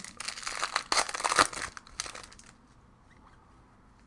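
Foil trading-card pack being torn open and crinkled by hand: a run of crisp crackles for about two and a half seconds, then dying away to faint handling.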